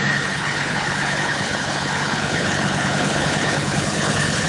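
Turbofan engines of a US Air Force C-17 Globemaster III transport jet running as it taxis, a steady high whine over a low rumble.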